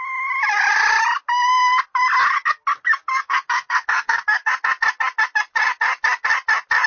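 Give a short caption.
A red junglefowl hen calling.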